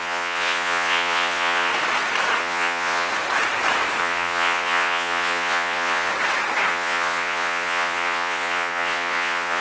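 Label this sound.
applause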